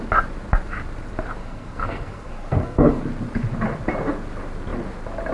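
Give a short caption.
Scattered soft taps and knocks of hands working a soft pizza dough and handling a mixing bowl on the counter.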